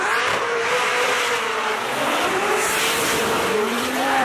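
Drift cars sliding past at close range, their engines revving high and wavering up and down in pitch as their tyres screech across the tarmac. The sound is loud and continuous.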